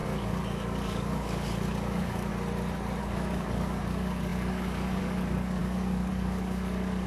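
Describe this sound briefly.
Golf cart's swapped-in 6.5 hp single-cylinder small engine running steadily as the cart is driven.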